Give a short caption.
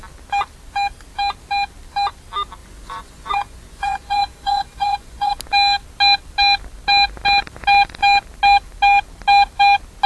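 Garrett AT metal detector beeping on a strong target signal.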